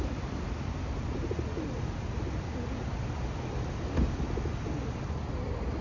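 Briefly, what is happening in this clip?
A flock of feral pigeons cooing, low and repeated, over a steady low rumble of city traffic.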